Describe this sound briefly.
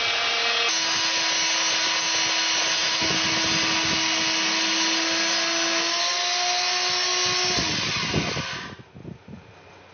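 Benchtop band saw running as it cuts metal bar stock, a steady machine noise with held whining tones.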